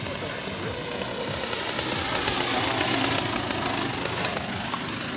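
Two-stroke petrol engine (ZDZ 80) of a large radio-controlled model biplane running at low throttle on its landing approach. It grows louder to a peak about three seconds in as the model passes, then fades.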